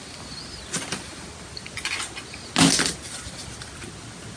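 Small kraft cardboard mini pizza boxes handled and set down on a board: a few faint taps and rustles, with one louder knock about two and a half seconds in.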